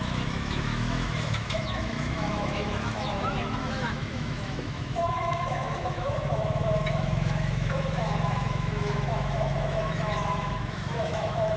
Soundscapes > Urban
Street Ambience, Bak Peng, Thailand (March 20, 2019)
Ambient recording of street life in Bak Peng, Thailand, from March 20, 2019. Features local activity, people, motorbikes, and typical urban sounds.